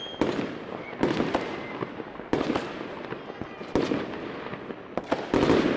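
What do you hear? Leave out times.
New Year's Eve fireworks.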